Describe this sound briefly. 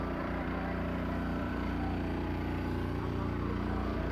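A small boat engine running steadily under way, pushing a passenger boat along.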